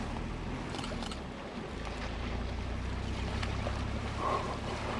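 African elephants splashing and sloshing through pond water as they play, with a few short splashes about a second in. A low steady hum runs underneath.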